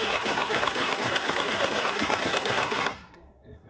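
Small electric sewing machine running at speed, a fast steady rattle of needle strokes that starts abruptly and stops about three seconds in.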